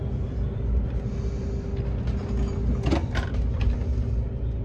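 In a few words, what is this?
food wrapper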